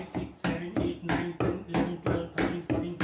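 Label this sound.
hand tapping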